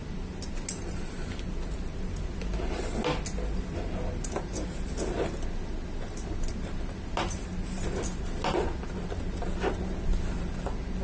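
Light, scattered clicks and taps of a metal puzzle model's steel parts knocking together as it is handled, five or six over the stretch, over a faint steady hum.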